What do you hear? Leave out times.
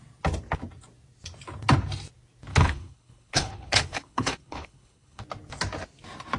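Plastic cleaning bottles and containers being set down and shuffled into a clear plastic storage bin: an irregular string of hollow knocks and taps.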